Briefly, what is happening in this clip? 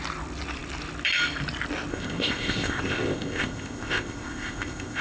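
A person chewing a mouthful of salad greens with the mouth closed, with soft crunches and small wet mouth clicks. Two short low hums come through the mouth, and one sharper click.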